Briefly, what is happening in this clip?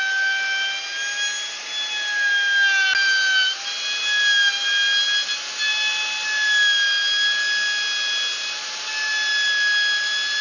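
Dongcheng (DCA) AMR02-12 electric plunge router cutting recesses into a wooden tabletop: a high, steady motor whine that sags slightly in pitch each time the bit bites into the wood.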